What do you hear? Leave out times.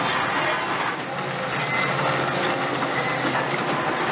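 CAT 330F excavator's diesel engine running steadily under load while its hydraulic concrete pulverizer crushes reinforced concrete, with grinding, crunching and a few sharp cracks of breaking concrete.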